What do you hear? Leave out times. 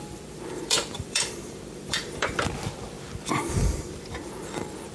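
Irregular metal clinks, clicks and knocks of hand tools and bolts against a wood lathe's metal bed while an extension bed is fitted, a few strikes ringing briefly. A faint steady hum runs underneath.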